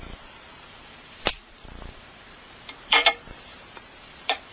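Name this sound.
switchblade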